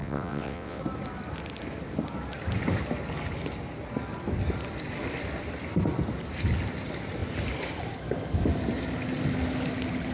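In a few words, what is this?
fireworks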